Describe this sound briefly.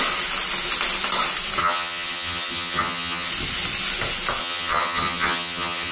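Pork strips sizzling steadily in hot oil in a nonstick frying pan, stirred with a wooden spoon that scrapes and knocks against the pan at irregular moments.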